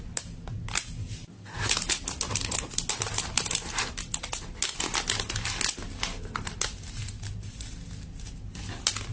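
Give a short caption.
Clear plastic packaging and small zip-lock bags crinkling and rustling as they are handled, in stretches of crackling broken by a few short pauses.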